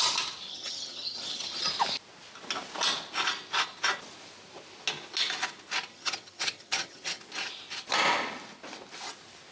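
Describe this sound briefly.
Steel spanner working the bolts of a hydraulic multi-coupler bracket on steel.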